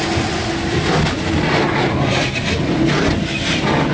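Truck-mounted carpet extraction wand (a Zipper wand) drawn across carpet: a steady rush of vacuum suction pulling air and water through the wand head, with small uneven surges as the head moves.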